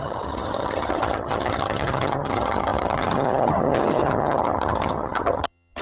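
Compressed air hissing into a truck's suspension air bags through a tester line as the chassis is raised, with a low hum underneath. The rushing swells about two and a half seconds in and cuts off abruptly near the end.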